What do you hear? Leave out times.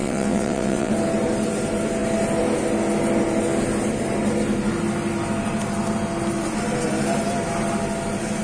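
Tractor engine running steadily while pulling a working small square hay baler, heard from inside the cab.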